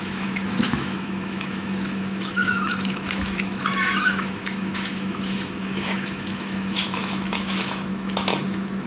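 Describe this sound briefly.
Close-up chewing and mouth noises of a person eating lettuce salad, with occasional sharp clicks of a fork, over a steady low hum.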